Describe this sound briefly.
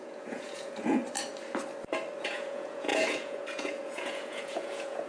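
Metal clinks, scrapes and knocks of hand tools and wheel parts: a flat-head screwdriver prying a mini bike tire's bead off its steel rim, and bolts and parts set down on concrete. The sounds come as scattered single clicks over a faint steady hum.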